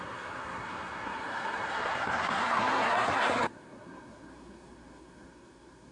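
A car approaching on the street, its road noise swelling steadily louder, cut off abruptly nearly three and a half seconds in; faint room tone follows.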